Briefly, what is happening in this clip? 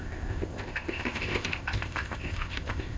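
Light metallic clinking and rattling in a golf cart.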